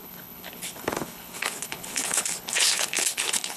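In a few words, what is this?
plastic bag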